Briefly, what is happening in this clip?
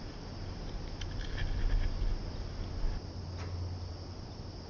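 Crickets chirring steadily in a high, even chorus.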